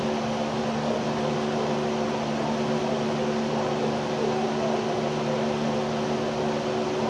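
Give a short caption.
Steady mechanical hum and whir of a running motor, with several fixed tones, unchanging throughout.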